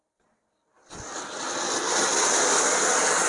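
An anar (flower pot) fountain firework catches about half a second in with a sudden rush and then sprays sparks with a loud, steady hiss.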